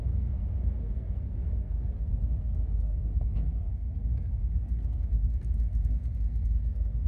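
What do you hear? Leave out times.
Ford Bronco engine and exhaust heard from the driver's seat while driving: a steady low rumble.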